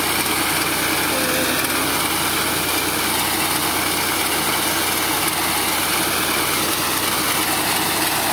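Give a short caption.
Massey Ferguson tractor's diesel engine running steadily while it drives a front-mounted reaper cutting standing rice, its pitch wavering slightly with the load.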